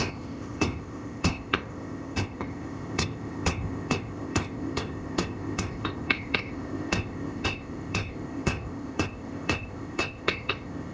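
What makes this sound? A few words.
hammer on anvil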